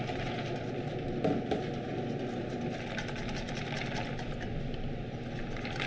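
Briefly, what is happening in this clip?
Wire balloon whisk beating cream in a stainless steel bowl set over ice: a fast, continuous scraping and tapping of the wires against the metal.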